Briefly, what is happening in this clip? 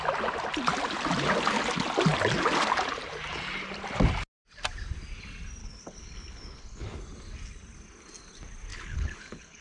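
Kayak paddling on a river: paddle strokes and water splashing and dripping around the plastic hull, with small knocks.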